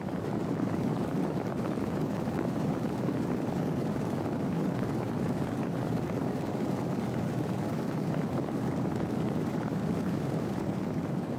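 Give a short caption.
Cessna light aircraft's engine and propeller droning steadily in flight, heard inside the cabin.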